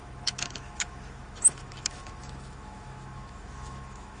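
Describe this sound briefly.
South American coati moving and foraging through dry leaf litter: a scattered run of short, sharp crackles and rustles.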